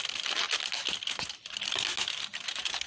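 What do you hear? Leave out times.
Cardboard door of a Maltesers Merryteaser chocolate advent calendar being pressed in and torn open by fingers, with a run of irregular crackling and crinkling.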